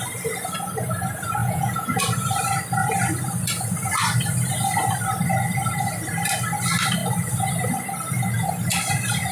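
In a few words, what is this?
cooking pan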